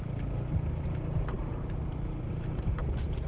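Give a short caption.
Royal Enfield Hunter 350's single-cylinder engine running steadily while riding, with wind rushing past the microphone.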